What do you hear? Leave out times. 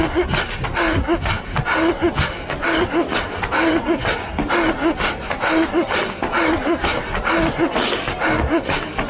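A runner's hard, rhythmic breathing at full race effort, gasping in and out in time with his stride, over the steady patter of running footsteps on stone paving.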